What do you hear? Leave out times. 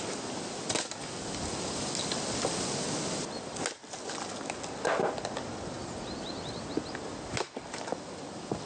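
Dry dead branches being snapped by hand over the knee: a series of sharp wooden cracks at irregular intervals.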